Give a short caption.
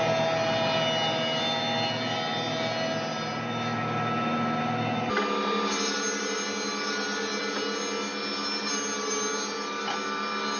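Grizzly thickness planer running and planing rough boards as they are fed through, a loud steady machine noise.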